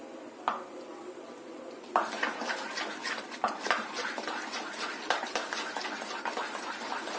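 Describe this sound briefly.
Idli batter being mixed by hand in a steel bowl.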